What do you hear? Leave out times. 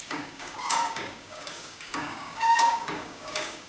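Steel lifting chain and chain hoist clanking as the hoist is worked to roll over a heavy steel welding table. There are a few separate, sudden metallic clanks, some with a short ring.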